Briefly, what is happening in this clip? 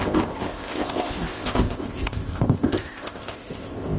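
A boat engine running low under wind and water noise, with irregular knocks and clatter on deck.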